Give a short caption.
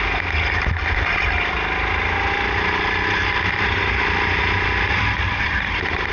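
Go-kart engine running at racing speed, heard from on board the kart, its pitch rising under acceleration and falling away into the corners several times, over a steady low rumble.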